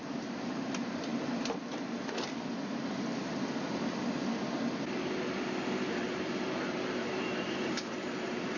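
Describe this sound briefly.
Steady running hum of idling heavy emergency-vehicle engines.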